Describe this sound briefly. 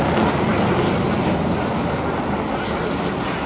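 Super late model stock cars' V8 racing engines running around an oval track. The sound dips briefly.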